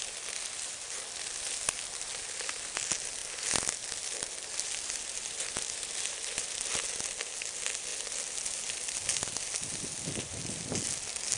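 Wild hog ham sizzling on a small charcoal grill over hot coals as it is flame-braised, a steady hiss with scattered crackles and pops; one louder pop about three seconds in.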